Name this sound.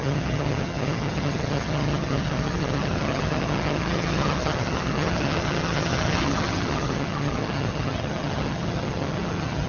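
traffic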